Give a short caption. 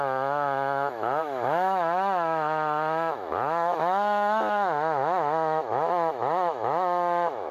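Chainsaw cutting into the base of a large standing conifer.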